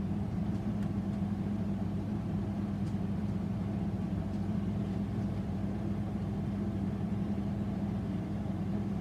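A steady, unchanging low machine hum.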